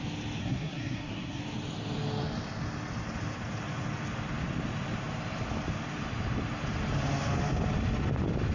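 Forage harvester working a field of mown grass: a steady engine and machinery drone that grows louder near the end as the machine comes closer.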